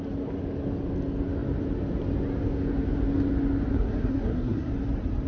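An engine running nearby, a steady hum held at one pitch over a low rumble.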